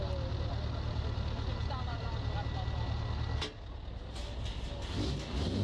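Diesel truck engine idling with a deep, steady rumble from its side-exit exhaust. A little over halfway through, the sound breaks off with a sharp click and the rumble drops away. Engine sound builds again near the end.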